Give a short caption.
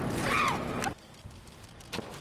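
BMX bike ridden on concrete.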